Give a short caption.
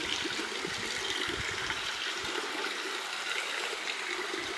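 Water running or trickling steadily, with irregular low bumps through it.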